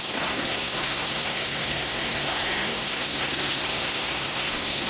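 Breaded zucchini slices shallow-frying in oil in a skillet: a steady sizzle with scattered small crackles and pops.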